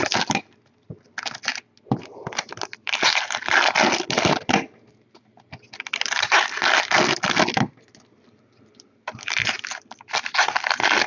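Wrapping on Topps Chrome trading card boxes and packs being torn and crinkled by hand, in three bursts of a second or two each with short quiet gaps between.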